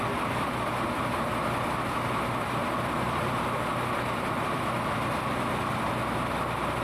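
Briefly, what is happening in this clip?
Magirus airport crash tender's large diesel engine idling: a steady, unchanging run with a low hum under it.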